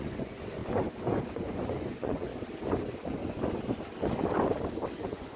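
Low rumbling noise on a handheld phone microphone, with faint, muffled, indistinct voices of the shop behind it.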